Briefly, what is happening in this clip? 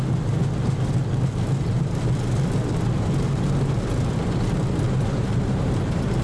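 Steady low rumble inside a Boeing 737NG cockpit as the airliner rolls out along the runway just after touchdown. The level stays even throughout.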